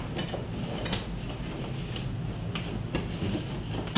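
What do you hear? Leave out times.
Irregular light clicks and knocks of cables being handled and pulled through the wall behind a wall-mounted TV.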